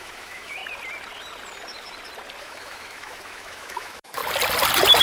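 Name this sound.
water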